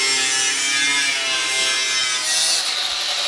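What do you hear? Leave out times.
Angle grinder cutting stainless steel sheet: a high whine over a dense hiss.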